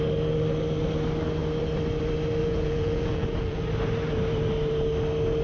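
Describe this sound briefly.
Yamaha R6's inline-four engine accelerating through the gears.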